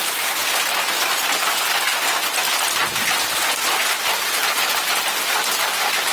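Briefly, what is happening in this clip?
Hailstorm: hail and heavy rain pelting pavement, grass and nearby surfaces in a dense, steady clatter of countless small impacts.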